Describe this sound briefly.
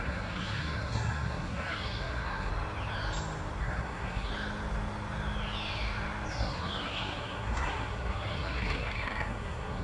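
Horror ambience track of a haunted swamp.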